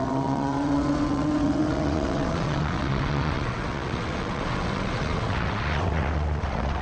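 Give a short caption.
Cagiva Mito EV 125's two-stroke single-cylinder engine under load, accelerating up through the gears: its pitch climbs in repeated rising runs, each dropping back at a gear change.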